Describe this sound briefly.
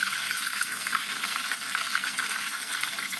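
Whole dorado fish deep-frying in hot oil in a pan: a steady sizzle of bubbling oil, thick with small crackles.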